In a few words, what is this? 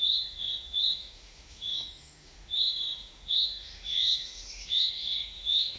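chaffinch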